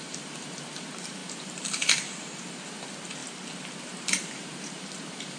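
Toy poodle chewing a raw duck foot: a few faint, sharp crunching clicks spaced a second or two apart, the first about one and a half seconds in.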